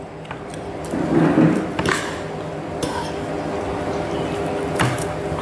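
Light clinks and taps of dishes and utensils at a meal table, about five scattered sharp clicks over a faint steady hum.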